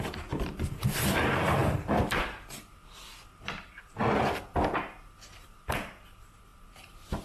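Indoor handling noises: rustling and sliding for a couple of seconds, then several separate sharp knocks and clicks, like objects being moved and set down.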